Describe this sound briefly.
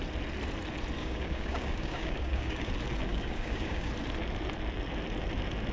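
Wind rumble and rolling road noise from a moving bicycle, picked up by an action camera's built-in microphone: a steady low rumble under an even hiss.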